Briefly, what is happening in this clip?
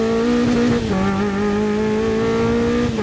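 Sports 2000 race car's engine heard onboard at racing speed.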